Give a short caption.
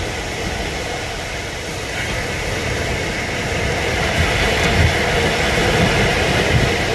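Sea waves breaking and washing up the beach: a steady rushing surf.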